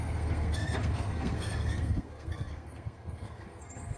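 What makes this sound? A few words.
fire engine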